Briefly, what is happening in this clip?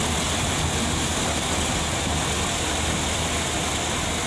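Kubota combine harvester running under load as it cuts and threshes standing corn: a steady engine drone mixed with the noise of the threshing works. It starts suddenly after a moment of silence.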